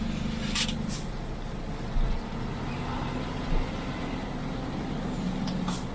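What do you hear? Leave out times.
Road vehicle's engine running steadily on a downhill mountain road, its hum sagging and rising in pitch, with scattered knocks and rattles.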